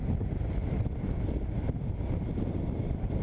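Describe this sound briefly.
Steady wind rush on the microphone of a camera mounted on a moving motorcycle, with the motorcycle's running noise beneath it.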